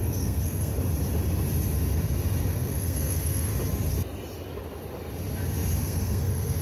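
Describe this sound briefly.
Freight train cars rolling past on steel wheels and rail: a steady low rumble.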